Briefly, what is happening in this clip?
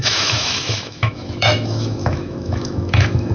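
Spoon clinking against a glass mixing bowl a few times.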